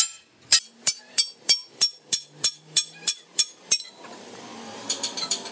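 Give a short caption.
Hammer striking a steel rear axle-shaft flange.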